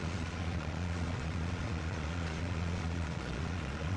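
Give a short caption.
A steady low rumbling noise that holds even throughout, with no distinct knocks or scrapes standing out.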